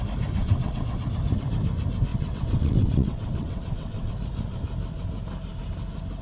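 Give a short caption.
Homemade gyrocopter's Subaru EA81 flat-four car engine running as the machine lands and rolls along the ground.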